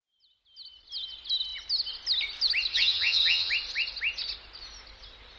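Songbirds chirping: many quick, overlapping down-slurred chirps that start about half a second in, grow busiest and loudest in the middle, and thin out toward the end.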